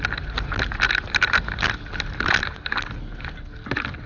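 Movement noise of an airsoft player on the move: irregular clicks, knocks and crunches of footsteps on rubble and gear, over a steady low rumble of wind and handling on a helmet camera.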